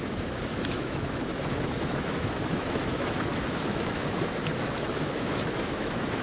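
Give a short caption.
Steady rushing outdoor ambience of wind and water.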